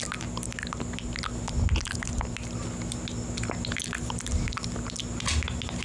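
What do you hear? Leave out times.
Fingertips tapping and scratching on the metal mesh grille of a Blue Yeti condenser microphone at very close range: a rapid, irregular stream of crisp clicks and scrapes.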